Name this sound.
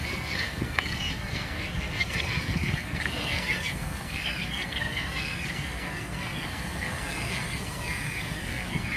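birds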